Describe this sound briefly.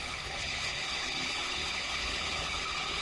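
Motorcycle engine running steadily as it rides in slow city traffic, with the engines of trucks alongside and a low rumble throughout.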